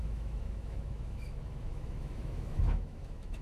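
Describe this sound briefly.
Truck's diesel engine running as it drives slowly off a ferry ramp, heard from inside the cab as a steady low rumble.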